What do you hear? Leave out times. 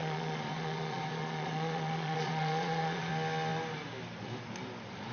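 A motor running with a steady, pitched hum.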